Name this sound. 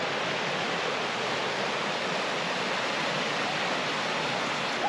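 brook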